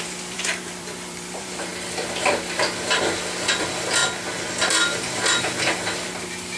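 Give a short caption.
Klutch 13-inch floor drill press table crank being turned, the pinion clicking and ticking irregularly against the column's rack as the table travels. The uneven clicks go with a table that jumps and skips instead of moving smoothly.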